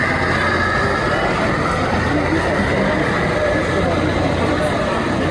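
HO scale model train running past close by, a steady rolling rumble and whir of locomotives and tank cars on the track, over the chatter of a crowded hall.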